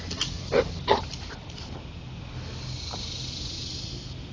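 Chocolate Labrador retriever breathing and panting close by, with a few short, sharp sounds in the first second and a half and a steady hiss a little later.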